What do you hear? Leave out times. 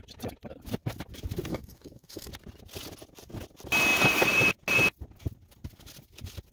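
Scraping, wiping and knocking from scrubbing dirt off a boat's bilge floor.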